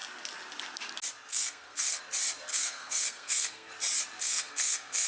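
Aerosol spray-paint can sprayed in short, regular bursts of hiss, about two or three a second, starting about a second in.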